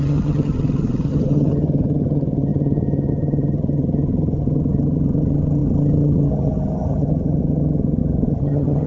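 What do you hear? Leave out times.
Dual-sport motorcycle engine running on a gravel road, its pitch shifting several times as the rider changes gear and throttle.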